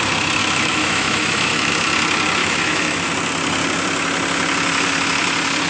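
Farmtrac 45 tractor's diesel engine running steadily, heard up close at the engine side, with a steady hum that grows stronger about two and a half seconds in.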